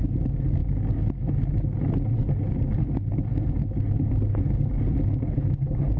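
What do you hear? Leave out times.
Mountain bike riding a leaf-covered dirt trail, heard from a camera mounted on the bike: a steady low rumble of tyre and wind noise, with scattered short rattles and clicks from the bike over the bumps.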